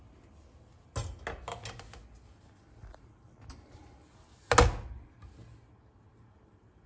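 Kitchen clatter as a hot aluminium baking tray of şekerpare is taken from the oven and set down on the stovetop: a few metal knocks and rattles, then one loud bang about four and a half seconds in.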